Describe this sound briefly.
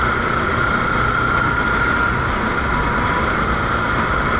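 Motorcycle running at a steady cruise, engine drone mixed with wind rush on a helmet-mounted action camera's microphone.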